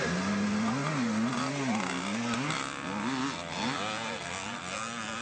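Vintage motocross motorcycle engines racing on a dirt track, several bikes at once, their revs repeatedly rising and falling as the riders work the throttle and shift.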